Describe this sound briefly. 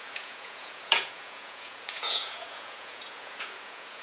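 Metal spoon clinking and scraping against steel cookware as ghee-fried rice and cashews are spooned into a pot of hot milk. There are single sharp clinks.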